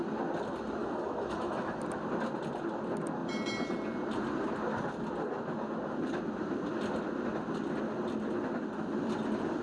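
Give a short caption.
Steady running noise of a moving train heard from inside its rear cab.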